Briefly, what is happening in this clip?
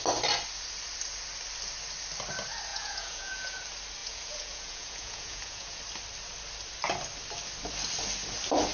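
Sliced onions sizzling in hot oil in a hammered aluminium kadai.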